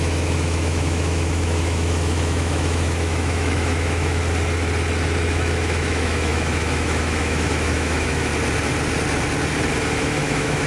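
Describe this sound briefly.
Small single-engine aircraft's piston engine and propeller droning steadily, heard from inside the cockpit.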